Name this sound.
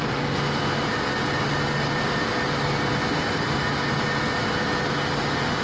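electric train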